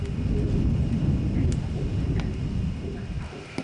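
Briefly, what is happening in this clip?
Wood fire crackling in a fire pit, with sharp scattered pops.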